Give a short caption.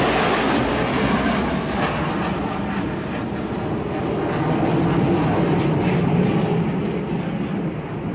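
Jet engines of a formation of USAF Thunderbirds F-16 Fighting Falcons flying past, a loud continuous rushing roar.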